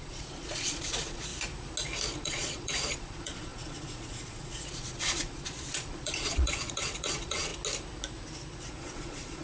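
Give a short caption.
Metal palette knife scraping and tapping on a palette as it scoops and spreads thick oil paint. Faint, short clusters of light scrapes and clicks with pauses between.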